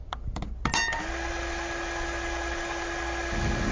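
A few faint clicks, then one sharp, loud click with a short ringing tail about a second in, followed by a faint steady hum.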